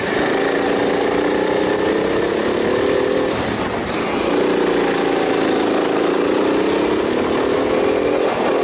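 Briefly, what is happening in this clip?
Go-kart engine heard from on board the kart.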